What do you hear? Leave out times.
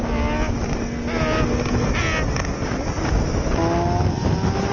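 Sport bike engine under hard acceleration at highway speed.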